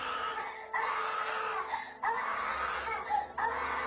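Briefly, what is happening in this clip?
A toddler screaming and crying.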